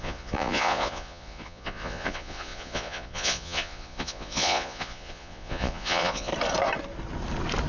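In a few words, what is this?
dishes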